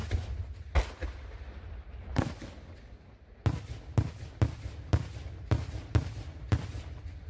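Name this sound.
fireworks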